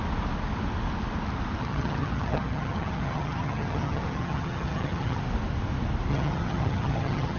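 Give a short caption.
Steady road traffic on a wide city boulevard.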